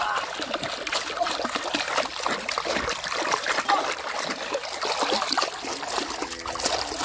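A large hooked fish thrashing at the surface of shallow river water, with continuous churning and repeated sharp splashes.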